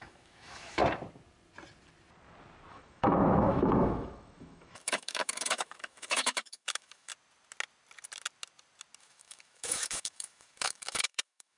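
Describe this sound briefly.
A string of short, cut-together woodworking sounds: a cordless drill driving screws through a window frame, a power mitre saw cutting trim boards, and sharp knocks and clatter of wood.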